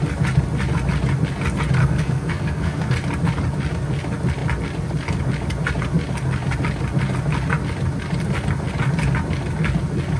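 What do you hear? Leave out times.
Kenmore 80 Series top-load washing machine agitating a small load of whites in the wash stage of a heavy duty cycle: a steady low motor hum with water sloshing and small irregular clicks.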